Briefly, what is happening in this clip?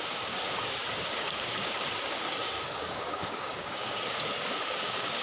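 Steady noise of a stream's running water, without a break.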